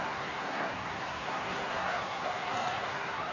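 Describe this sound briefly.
Steady city street ambience: an even wash of background noise.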